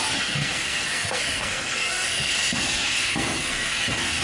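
Robert Stephenson and Hawthorns 0-4-0 saddle tank steam locomotive hissing steadily as steam escapes, with a few sharp metallic clanks.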